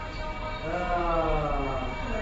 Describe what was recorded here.
In the restaurant, Binaural recording, Zoom H6+ Soundman OKM II